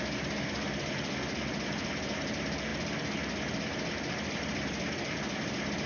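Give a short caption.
Kitchen towel paper production line running: rewinder, log conveyor and band saw roll cutter make a steady, dense mechanical din.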